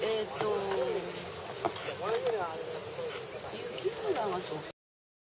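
Steady high chirring of insects, with a crowd's chatter behind it and a sharp click about one and a half seconds in. All sound cuts off suddenly about four and a half seconds in.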